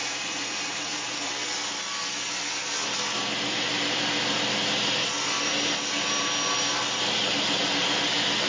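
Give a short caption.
A table saw with an 80-tooth non-ferrous carbide blade starts abruptly and cuts through a thick solid 6061 aluminum block, a loud, steady, high-pitched cutting noise.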